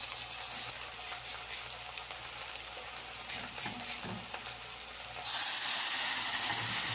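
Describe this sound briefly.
Lard sizzling as it melts in a hot pan.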